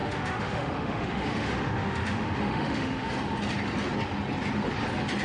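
Tomorrowland Transit Authority PeopleMover car running along its elevated track, heard from on board: a steady rumble with a faint hum and scattered clicks. The cars are moved by linear induction motors set in the track.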